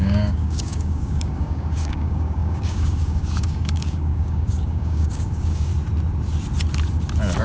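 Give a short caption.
1985 Oldsmobile Delta 88 engine idling steadily after warming up, heard from inside the cabin, with the rustle and clicks of the owner's manual's pages being leafed through.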